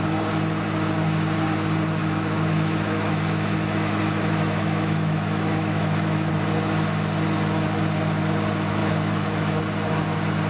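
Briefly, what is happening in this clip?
John Deere 4455 tractor's six-cylinder turbo diesel running steadily under load, driving a PTO-powered John Deere 3975 forage harvester as it chops standing corn and blows it into a forage wagon. A steady engine note with the hiss and whir of the chopper.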